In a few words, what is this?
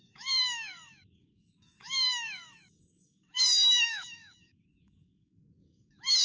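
cat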